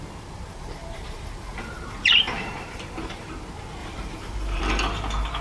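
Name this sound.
budgie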